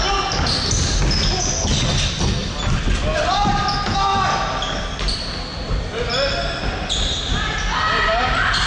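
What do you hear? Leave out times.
Futsal being played on a wooden indoor court: the ball kicked and bouncing off the floorboards, with players calling out to each other, echoing through a large sports hall.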